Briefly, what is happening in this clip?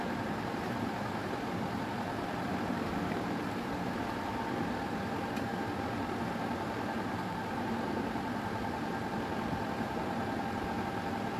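Steady mechanical hum, with a few sharp taps of a kitchen knife on a cutting board as cucumber is cut.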